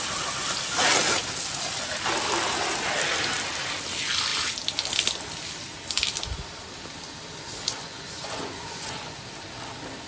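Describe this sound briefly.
A jet of water hissing from a homemade PVC pipe nozzle and splashing on a motorcycle, swelling and dipping as the spray moves.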